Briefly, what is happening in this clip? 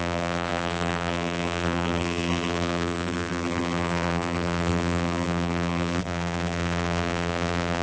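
Diesel engines of large intercity coaches running loudly under load as they pass close by on a climbing road.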